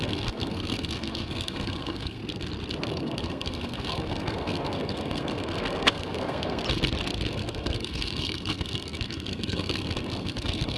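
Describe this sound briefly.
Mountain bike running down a dirt downhill trail: tyres rolling over dirt and stones while the bike rattles with many small clicks.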